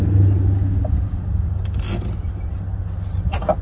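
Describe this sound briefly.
Hands working a wiring harness and zip tie near a car battery.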